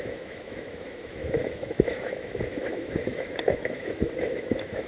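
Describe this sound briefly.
A mountain bike moving along a dry dirt trail covered in fallen leaves. Tyres crunch through leaves and dirt, and the bike gives frequent irregular rattles and knocks over a steady rustle.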